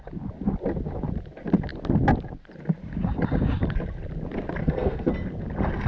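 Wind buffeting the microphone and choppy water slapping against a kayak's hull, while a hooked fish thrashes and splashes at the surface on a taut fishing line.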